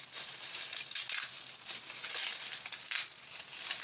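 Aluminium foil crinkling in irregular bursts as gloved hands unwrap it, with loose disposable plastic gloves rustling along with it; the sharpest crackles come about a second in, just past two seconds and at three seconds.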